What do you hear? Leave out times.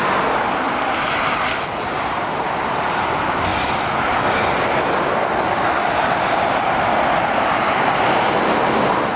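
Steady motorway traffic.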